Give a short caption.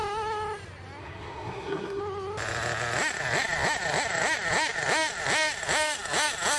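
Nitro RC buggy's 3.5 cc (.21) two-stroke glow engine running at high revs.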